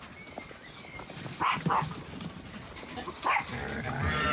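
A dog barking: two short barks close together, then one more about a second and a half later. Near the end a sheep gives a longer, wavering bleat.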